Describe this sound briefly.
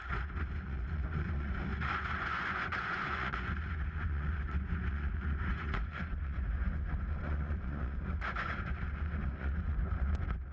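Whitewater kayak racing down a steep concrete drainage chute: a loud, steady rush of shallow water and hull sliding on concrete, with heavy wind buffeting on the bow-mounted camera's microphone.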